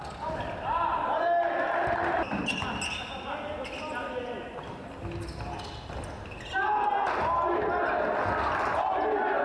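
Live sound of an indoor basketball game: the ball bouncing on the hardwood-style gym floor, short sneaker squeaks, and players' voices, echoing in a large sports hall. It gets louder suddenly about six seconds in.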